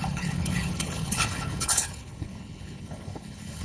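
Sharp metal clinks of utensils at a street-food iron griddle, the two loudest about a second and a half and two seconds in, with a few lighter clicks, over a low steady rumble of road traffic.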